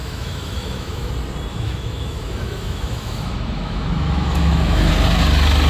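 A passing motor vehicle: a low engine rumble that grows louder about three and a half seconds in and eases off near the end.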